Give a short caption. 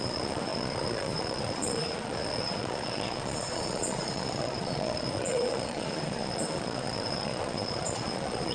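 Steady, high-pitched insect drone from the forest, faint and unbroken. Over it come scattered faint chirps and, a few times, soft falling whistles.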